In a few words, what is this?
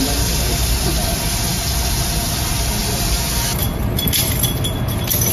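background noise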